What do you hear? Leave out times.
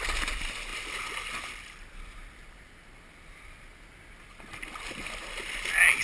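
A big flathead catfish thrashing and splashing at the water's surface beside a boat as it is hand-lined in on a bankline.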